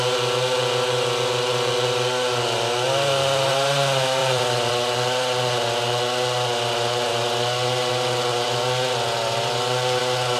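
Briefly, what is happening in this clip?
Ported Homelite Super XL two-stroke chainsaw running at full throttle through a large log, held at a steady high pitch.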